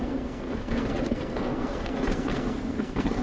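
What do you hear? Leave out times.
Bicycle rolling over rough ground: a steady rolling rumble with frequent short knocks and rattles from the bumps.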